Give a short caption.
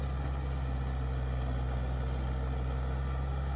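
Heavy diesel engine of earthmoving equipment running steadily.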